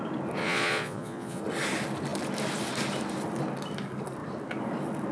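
A person chewing a huge mouthful of lettuce-and-perilla wrap with spicy pork, with small wet squishing sounds and two loud breaths through the nose, about a half and one and a half seconds in.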